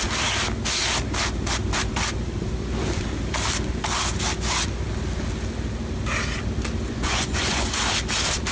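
Paintbrush stroking paint onto upholstery fabric: faint scratchy rubs in quick runs of about three a second, broken by short pauses.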